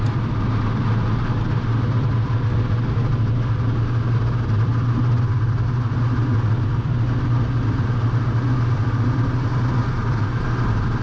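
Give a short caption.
Diesel car cruising at a steady speed on the highway, heard from inside the cabin: an even low engine drone with tyre and road noise.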